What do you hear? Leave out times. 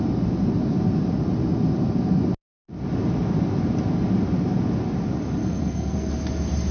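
Steady low rumble of jet airliner cabin noise in flight.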